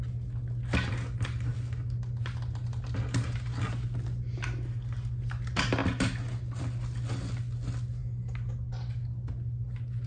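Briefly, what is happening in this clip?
Hands fitting the front hub and wheel onto a Tamiya CC01 RC car.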